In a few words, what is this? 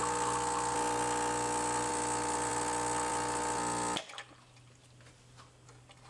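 espresso machine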